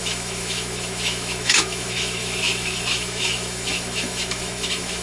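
Electrohome 652 suitcase record player running with a record on at its slowest speed, 16 rpm: a steady low hum with faint sound from the record, and one sharp click about a second and three-quarters in.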